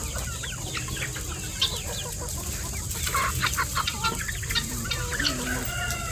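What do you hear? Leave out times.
A large mixed flock of free-range chickens clucking and calling while foraging: many short scattered clucks, with a few longer drawn-out calls now and then, over a steady background hum.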